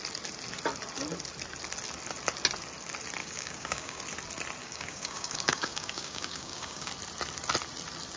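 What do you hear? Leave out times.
Small whole fish (chimbolas) frying in oil in a nonstick pan: a steady sizzle with a few sharp pops and crackles spread through it.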